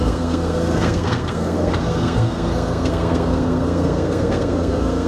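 Excavator's diesel engine and hydraulics running steadily under load, heard from inside the cab, with scattered short knocks as the bucket works the dirt.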